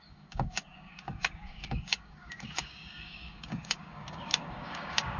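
A sticky dust-removal tab pressed again and again onto a car's touchscreen, making a string of quick, irregular clicks as it touches down and pulls off the glass.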